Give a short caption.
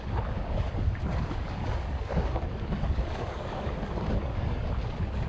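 Wind buffeting the microphone with a steady low rumble, over small waves washing and lapping against breakwater rocks.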